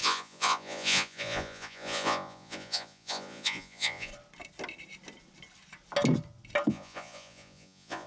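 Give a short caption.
Ratchet wrench clicking and metal tools clinking while the bolts of a car's rear brake caliper are undone. The clicks come in irregular bursts with short pauses, and a metal part rings briefly a couple of times.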